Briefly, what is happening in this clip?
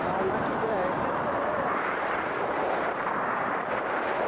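Wind rushing over the microphone of a camera on a tandem paraglider in flight, a steady rush of airflow.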